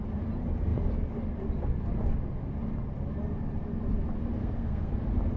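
Bus engine running steadily, with a low rumble of the wheels on a rough road.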